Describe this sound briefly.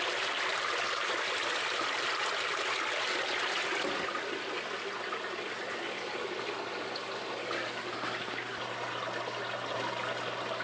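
Water splashing and churning steadily as an aquarium closed-loop circulation system jets water through its return nozzles into the tank, with a low steady hum beneath.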